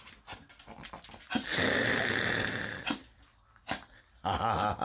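A French bulldog vocalizing at the table: one rough, noisy sound lasting about a second and a half, starting about one and a half seconds in and fading as it goes.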